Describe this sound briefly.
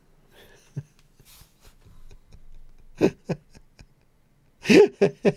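A man chuckling quietly to himself: a few short, breathy laughs.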